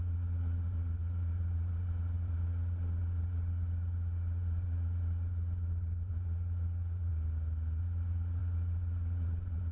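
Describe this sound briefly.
Cessna 172N's Lycoming O-320 four-cylinder engine and two-blade propeller running at steady power, a loud, even drone with no change in pitch.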